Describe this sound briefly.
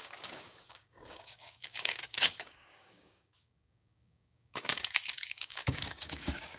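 Cardboard box and packing material being handled.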